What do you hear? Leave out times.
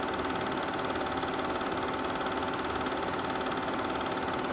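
Super 8 film projector running, a steady mechanical whir with a constant hum.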